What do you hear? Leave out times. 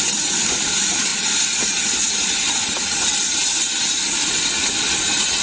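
BR Standard Class 4 steam locomotive 76079 hissing steadily as it stands and moves about with its coaches.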